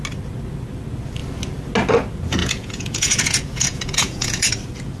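Small clicks and rattles of a screwdriver and plastic parts against the gears and metal chassis of a Tascam 464 cassette transport as the plastic gear lock is removed. There is one louder knock about two seconds in, then a quick run of clicks.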